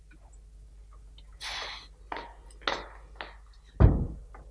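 A door and movement at it: a brief swish about two seconds in, a few sharp knocking taps, then a loud low thump just after four seconds in.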